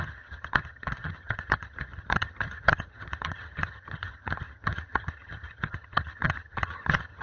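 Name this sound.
footsteps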